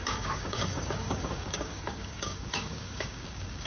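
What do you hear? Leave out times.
Sliced garlic sizzling in hot oil in a nonstick wok while a metal spoon stirs it, with sharp irregular taps and scrapes of the spoon against the pan. The garlic is being fried until just golden and fragrant.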